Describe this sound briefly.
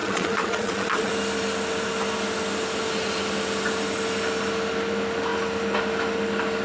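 Hydraulic excavator's diesel engine and hydraulics running steadily, heard inside the cab as a constant hum with a steady higher tone.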